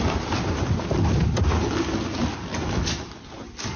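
A cardboard box being torn open by hand, with plastic packaging crackling: a dense rustle full of short sharp crackles that thins out near the end.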